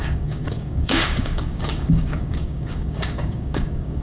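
Trading cards and foil packs being handled on a table, heard as a few sharp snaps and clicks. The loudest snap comes about a second in.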